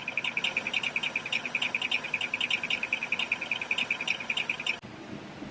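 Toyota 3.4 L V6 running at idle in gear with the park brake set, the knock from its cracked flex plate almost gone. A rapid, even high ticking, about eight a second, runs over the engine noise. Both cut off about four and a half seconds in.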